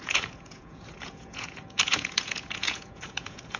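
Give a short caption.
Parchment paper crinkling and rustling under hands as a cream-spread sponge sheet is rolled up on it.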